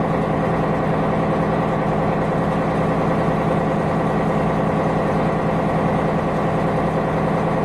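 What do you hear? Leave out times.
Large cargo ship's diesel engine running steadily, an even mechanical hum that holds the same pitch throughout.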